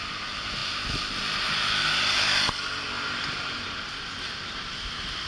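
Road traffic: a passing vehicle's tyre and engine noise builds to a peak about two and a half seconds in, then drops off suddenly, with a lower steady hiss after.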